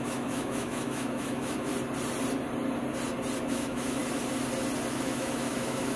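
Compressed air hissing steadily into a freshly welded oil pump pickup tube filled with soapy water, a leak test of the weld for pinholes.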